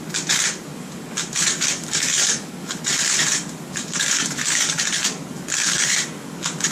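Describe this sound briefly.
Thunderclap v3 M magnetic 3x3 speedcube being turned very fast, a dense rapid clicking and clacking in long bursts, with a few soft thuds in the pauses between them.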